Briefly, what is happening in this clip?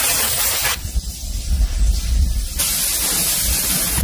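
Hair dryer running, a steady loud rush of air.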